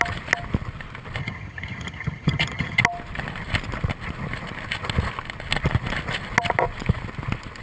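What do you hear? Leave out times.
Mountain bike riding fast over a dirt singletrack: a steady rumble of tyres on dirt, broken by many sharp clatters and knocks as the bike hits bumps.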